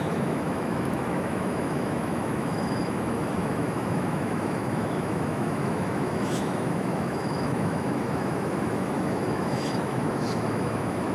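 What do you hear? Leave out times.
Insects chirping in a steady high-pitched pulsing pattern over a constant hiss, with a few faint clicks now and then.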